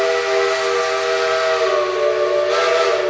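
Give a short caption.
Steam locomotive's chime whistle blowing a loud chord of several notes in two long blasts.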